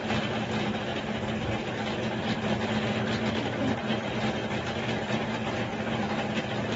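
A steady low hum over a background hiss, unchanged throughout.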